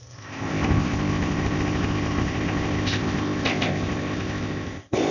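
Tractor engine idling steadily. It comes up about half a second in and cuts off abruptly near the end, with two short clicks a little past the middle.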